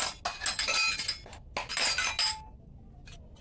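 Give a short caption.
Small stainless-steel miniature dishes and a lid clinking against each other in short clusters.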